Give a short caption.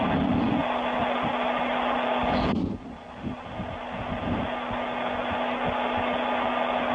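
Steady hiss of the space station's cabin ventilation fans with a low hum, plus a few faint clicks.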